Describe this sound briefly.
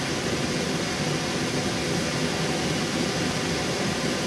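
Homemade propane forge burner (3/4-inch pipe tube, 1-inch tee air intakes, MIG-tip gas jet) running at full flame with a loud, steady hiss.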